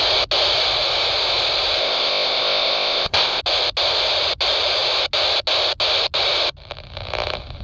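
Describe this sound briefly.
GRE PSR-100 handheld scanner's speaker hissing static on a weak 49 MHz carrier with the squelch open, cutting out for an instant many times.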